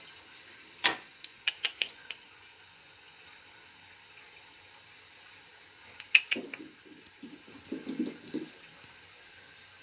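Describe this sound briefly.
A person calling a cat with mouth sounds.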